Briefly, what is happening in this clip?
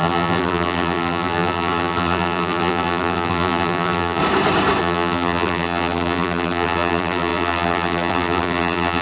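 Drill press running with a brass wire wheel brush scrubbing rust off an old HAZET open-end wrench held against it by hand. A steady motor hum, with a high scratchy hiss that comes and goes as the wrench is pressed on and turned against the wire.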